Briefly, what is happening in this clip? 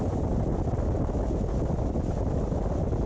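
Steady road and wind noise from a car driving at a constant pace, a low even rumble that does not change.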